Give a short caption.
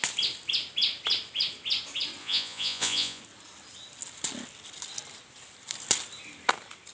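A bird calling in three runs of about ten quick, evenly repeated high chirps. Between the runs there are short clicks and rustles of chilli-plant leaves and stems as the ripe pods are picked by hand.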